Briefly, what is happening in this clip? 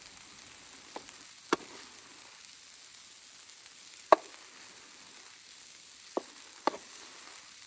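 Diced meat and tomatoes sizzling in a black steel pan over a campfire.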